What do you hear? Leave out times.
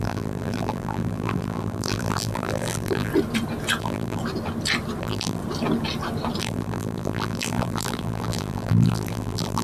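Close-up eating sounds of a person eating salmon-head and shrimp sinigang: wet chewing and mouth smacks, with many irregular small clicks.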